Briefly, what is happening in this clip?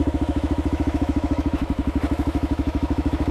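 Kawasaki KLR650's single-cylinder four-stroke engine running at low revs, rising and falling with the throttle several times.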